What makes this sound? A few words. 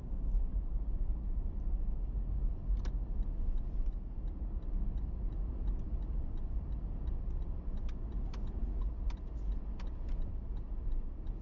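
car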